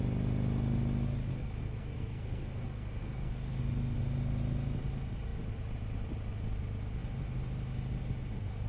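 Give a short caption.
Touring motorcycle's engine running at road speed, heard from the rider's seat over wind and road noise.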